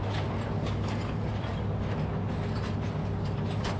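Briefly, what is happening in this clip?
An amphibious excavator's diesel engine running steadily under load, with a steady whine over the drone.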